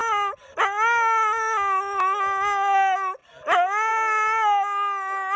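Husky howling in long drawn-out calls, each sliding up at the start and then holding its pitch. One call ends about half a second in, a long one follows, and another begins just after the halfway point.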